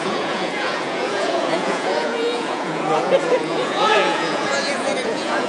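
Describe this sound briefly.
Crowd of spectators chattering in a large hall: many overlapping voices at a steady level, with no single voice standing out.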